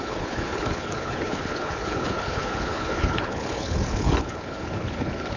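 Bicycle riding along a path: tyre noise and wind rumble on the microphone, with scattered light clicks. A faint steady whine stops about three and a half seconds in, followed by a brief hiss lasting under a second.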